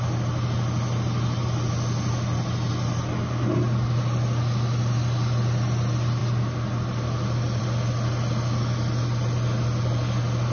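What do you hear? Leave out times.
Airbrush hissing as it sprays paint, the trigger let off briefly a few times, over the steady low hum of the spray booth's exhaust fan.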